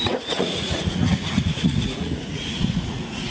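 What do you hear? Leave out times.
R/C monster trucks racing flat out on concrete, with a high steady motor whine over the rush of their tyres.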